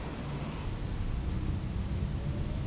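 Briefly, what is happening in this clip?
Steady low rumble of engine and road noise inside a moving car's cabin, with a few gentle swells.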